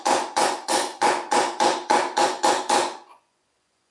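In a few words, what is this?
hammer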